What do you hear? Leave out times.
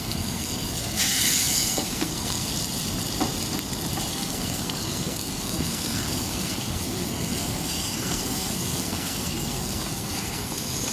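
Meat steaks sizzling on the grate of a small portable charcoal grill, with a few sharp clicks of metal tongs against the grate as the pieces are moved.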